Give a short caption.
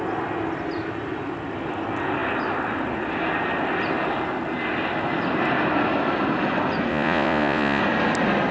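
Airbus A320 airliner on final approach with landing gear down, its jet engines' rushing noise growing steadily louder as it comes closer, with a steady high whine on top.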